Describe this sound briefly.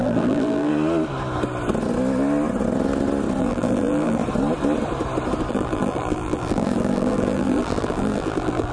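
Husqvarna TE250 two-stroke dirt bike engine under constant throttle changes.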